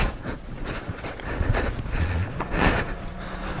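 Gloved hands scraping and crunching snow around a snowmobile stuck on its side in deep powder: scratchy, irregular rustling with short clicks. A faint low hum rises in pitch a little past halfway.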